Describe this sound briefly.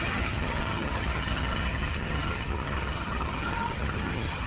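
Kawasaki JS550 jet ski's two-stroke engine running under way, its pitch rising and falling with the throttle.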